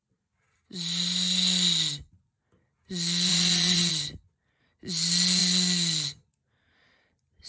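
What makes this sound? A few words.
voice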